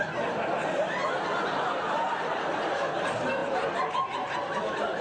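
Theatre audience laughing, a steady mass of many voices chuckling and laughing together.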